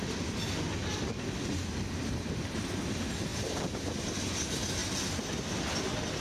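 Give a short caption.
Freight cars of a long mixed freight train rolling past at speed: steady, loud noise of steel wheels on rail and the cars rattling.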